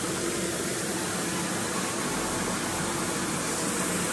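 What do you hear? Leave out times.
Steady drone of running grain-handling machinery: a grain dryer and a swing auger unloading shelled corn from a gravity wagon.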